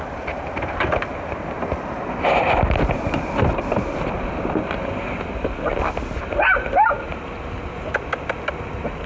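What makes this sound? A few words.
puppy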